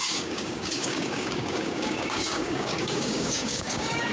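Cats meowing at feeding time, with one drawn-out meow that rises and falls near the end, over a steady background hum and a few sharp clinks.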